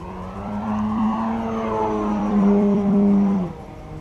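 Engine of a large radio-controlled aerobatic plane running at high throttle, one steady note that builds in loudness, then drops away abruptly near the end as the throttle comes back.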